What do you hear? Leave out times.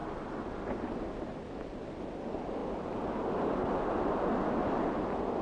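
Wind and sea at sea.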